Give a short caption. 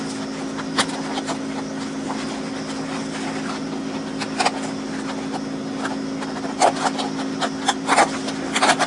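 Seam ripper cutting the stitches of a Velcro strip on a fabric patrol cap, with the strip being pulled off: faint scattered ticks and small rustles, over a steady low hum.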